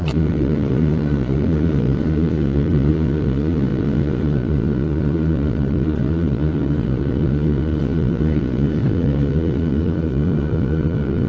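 Airliner cabin in flight, heard from a window seat: the steady, even noise of the jet engines and rushing air, heavy in the low end, during the descent to land.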